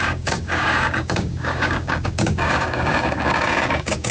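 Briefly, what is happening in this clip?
Scissors cutting across a sheet of rubbery non-slip drawer liner in long strokes.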